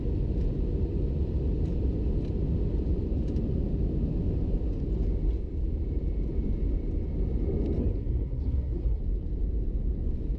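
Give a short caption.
Airbus A319 cabin noise heard from a window seat: a steady low rumble of the engines and airflow.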